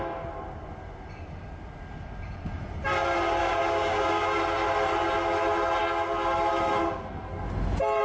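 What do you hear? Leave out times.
Horn on a lash-up of Union Pacific EMD SD70M diesel locomotives, sounding long blasts, the last dropping in pitch as the lead unit passes. There is a brief loud thump between blasts.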